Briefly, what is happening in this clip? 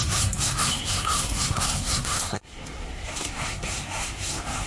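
Stone roller (nora) grinding mustard and poppy seeds with green chillies on a textured stone slab (shil).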